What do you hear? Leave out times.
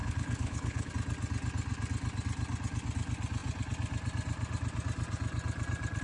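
The Gator's Briggs & Stratton Vanguard engine idling steadily.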